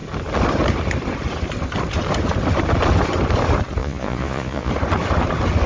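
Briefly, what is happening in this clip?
Storm-force wind gusts buffeting the microphone, a heavy low rumble that swells and eases with each gust.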